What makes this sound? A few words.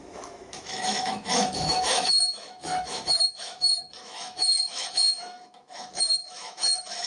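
hand file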